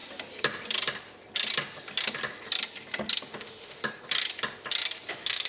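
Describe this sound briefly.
Socket ratchet clicking in quick runs as bolts are turned out.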